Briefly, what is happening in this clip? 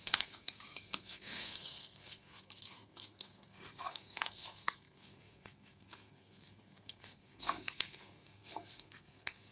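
Origami paper rustling and crackling on and off as hands fold it, pull the folded layers open into a boat shape and press the creases flat.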